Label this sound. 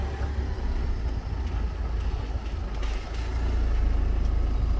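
car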